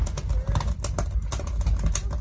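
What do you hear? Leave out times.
Wood fire crackling inside a wood stove, many quick irregular snaps over a low rumble.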